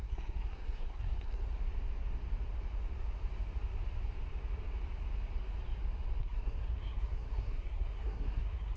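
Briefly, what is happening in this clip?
Wind buffeting the microphone: a loud, steady, gusting low rumble, with a few faint short high chirps.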